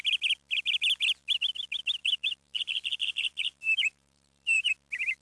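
Lovebird chirping: rapid runs of short, high chirps, about six or seven a second, broken by brief pauses, with a few longer wavering calls near the end.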